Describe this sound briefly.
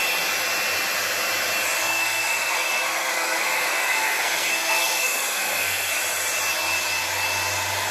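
Handheld hair dryer running steadily: an even rush of air with a steady high whine from the motor as it blows wet acrylic paint across the panel.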